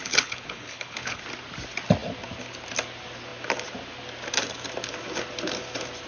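Paper pictures rustling and crinkling with scattered clicks and taps as they are handled against a wall, and one dull thump about two seconds in.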